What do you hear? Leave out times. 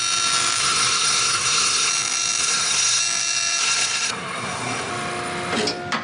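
Bandsaw running with a steady mechanical hum.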